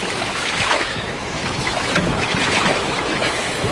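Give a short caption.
Water splashing and sloshing beside a boat as a hooked barramundi thrashes at the surface, with wind buffeting the microphone.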